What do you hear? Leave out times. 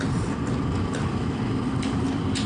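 Eating mouth sounds, scattered short clicks of chewing and lip smacks, over a steady machine hum.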